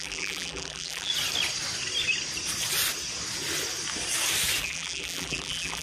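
Outdoor ambience: a steady high insect buzz with scattered short bird chirps. There is a brief rush of noise about four seconds in.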